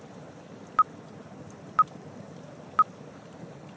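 Workout countdown timer beeping, one short high beep each second, four times, marking the last seconds of a rest break. A faint steady hiss lies beneath.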